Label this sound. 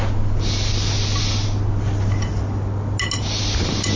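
handling noise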